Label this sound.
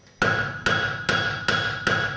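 hammer and anvil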